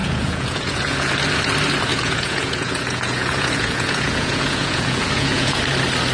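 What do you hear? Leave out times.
Off-road 4x4's engine running steadily at low speed, with water and mud splashing and hissing against the body and tyres as it crawls through a wet track.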